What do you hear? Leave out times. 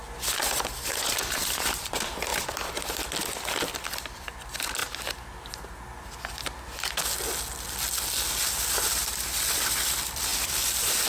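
Paper and cardboard packaging being handled.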